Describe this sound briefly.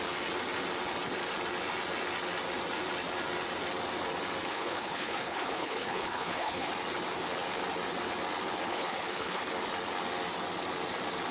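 Steady mechanical hum with hiss, running at an unchanging level with a few faint steady tones in it.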